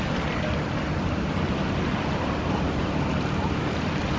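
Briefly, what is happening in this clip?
Steady low rumble of wind and sea, with no distinct event standing out.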